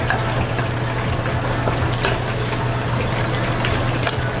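A steady low mechanical hum under a continuous noisy hiss, with a few light clicks and clatters.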